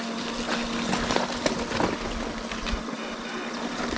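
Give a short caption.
Mountain bikes being pushed and ridden through a shallow rocky creek: scattered knocks, clicks and rattles of the bikes and splashes over a steady hiss.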